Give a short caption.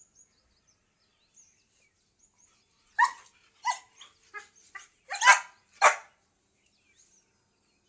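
German Shepherd dog barking in two runs of short barks after a long quiet stretch.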